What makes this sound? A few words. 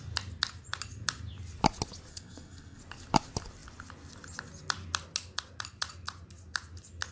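toothbrush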